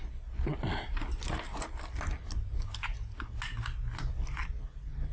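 Scattered small clicks, taps and crinkly rustles of hands and a tool handling the opened tablet's board and flex cables on a work mat, over a low steady hum.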